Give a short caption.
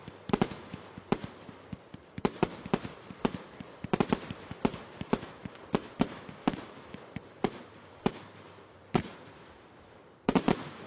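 A 100-shot 1.3G fireworks cake firing blue and silver fish mines to gold chrysanthemum.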